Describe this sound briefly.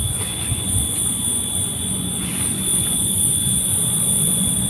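Open rice-field ambience: a steady high-pitched insect buzz over a low background rumble, with a couple of faint clicks.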